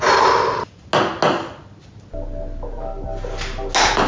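Celluloid-type table tennis ball bouncing: sharp pinging clicks with a short ring, near the start and twice in quick succession about a second in. From a little past two seconds a faint steady hum with a few held tones.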